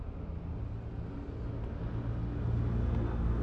Sete, Quai Vauban
Sète, Quai Vauban
Sète, France, 9 July